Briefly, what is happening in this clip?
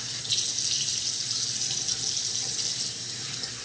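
Bathroom sink tap running.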